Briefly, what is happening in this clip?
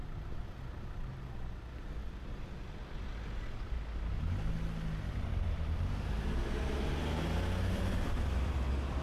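Road traffic: cars passing on a road close by, as a steady rushing tyre and engine noise.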